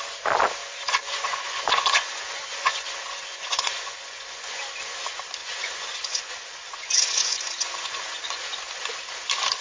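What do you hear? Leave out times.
Scattered faint clicks and taps of a small carbon-fibre quadcopter frame and its wires being handled and fitted.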